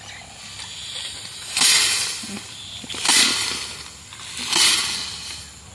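A bundle of cut rice (paddy) stalks beaten by hand against a slatted threshing frame three times, sharp thwacks about a second and a half apart. Each blow knocks the grain off the stalks in manual threshing.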